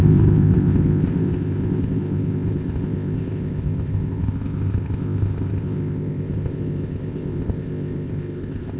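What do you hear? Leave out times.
Jawa Perak's 334cc single-cylinder engine running steadily through its exhaust while the motorcycle is ridden, with wind noise over the microphone.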